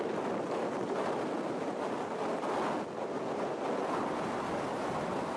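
Strong wind blowing across the microphone over storm surf breaking on the shore: a loud, steady rushing noise.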